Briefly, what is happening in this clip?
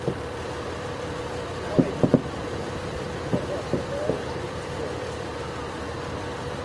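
Fireworks going off, with irregular pops and bangs that come in spells over a steady hum.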